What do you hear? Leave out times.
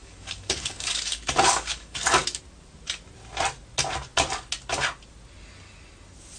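Bone folder rubbed and scraped in short, uneven strokes over freshly glued paper on a cutting mat, pressing the layers flat.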